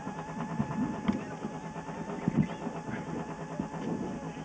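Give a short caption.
Rally car engine idling steadily, heard from inside the cabin.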